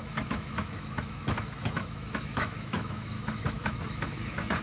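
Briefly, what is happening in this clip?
Rail bike's steel wheels rolling along old railroad track.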